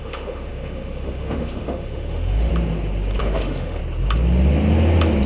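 Nissan GU Patrol's TB45 4.5-litre straight-six petrol engine pulling the 4x4 along a muddy dirt track. It revs up and eases off twice, the second time the longest and loudest. Scattered sharp clicks and knocks are heard throughout.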